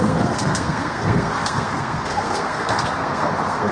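Open-air ambience with a pigeon cooing in soft low hoots over a steady background hiss, with faint short high chirps.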